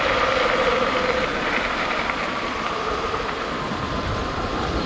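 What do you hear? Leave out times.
Sur-Ron X electric dirt bike being ridden, its motor and drivetrain whine rising and holding with speed.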